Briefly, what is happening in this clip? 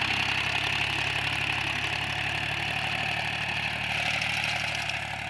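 Mahindra 265 DI tractor's three-cylinder diesel engine running steadily under load while pulling a cultivator through soil.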